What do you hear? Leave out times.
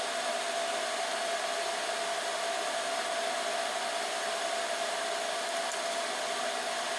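Dell PowerEdge 2950 server running, its cooling fans giving a steady rushing noise with a constant mid-pitched hum.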